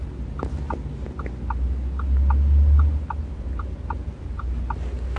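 Level crossing audible warning alarm sounding faintly through the car: a steady run of short high beeps, about three a second, as the crossing lights flash. A low rumble swells briefly around the middle.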